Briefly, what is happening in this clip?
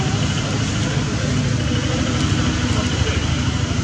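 Steady low engine-like rumble, with faint voices over it.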